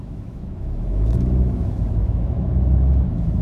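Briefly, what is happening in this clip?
Car pulling away from a standstill.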